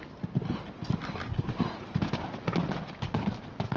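Hoofbeats of a cantering horse on a sandy dirt arena: a quick, uneven run of hoof thuds that grows louder and denser in the second half.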